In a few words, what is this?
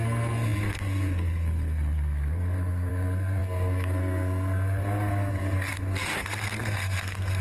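boat engine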